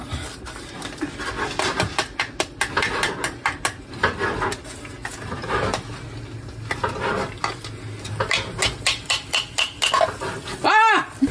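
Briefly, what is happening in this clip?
Garlic being crushed and stirred into hot olive oil in a pan.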